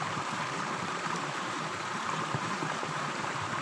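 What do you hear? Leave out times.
Rocky stream flowing steadily over a small cascade between boulders and splashing into a pool, with an even, unbroken rush of water.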